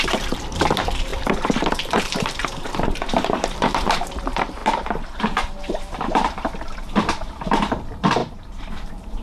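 Water poured from a plastic bottle into the car's drain channel under the open bonnet, splashing and dripping irregularly, as a water-leak test of a freshly siliconed seam.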